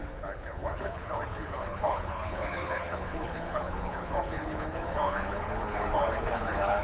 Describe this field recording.
British Motorcycle Grand Prix 2004 ... Qualifying part two ... one point stereo to minidisk ...